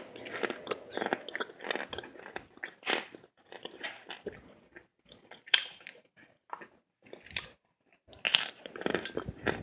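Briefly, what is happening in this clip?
Cornstarch chunks being crunched and chewed close to the microphone, with dense runs of crackly crunches.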